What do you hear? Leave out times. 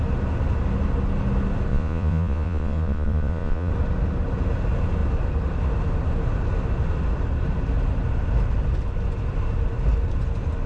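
Volvo semi-truck driving on the highway: a steady drone of engine and road rumble with a faint steady whine, running evenly with no change.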